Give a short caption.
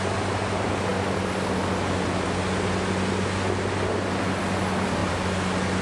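Rotochopper B66 wood grinder and a CAT 320E excavator running, a steady loud machine noise with a low hum as scrap wood is fed in and ground.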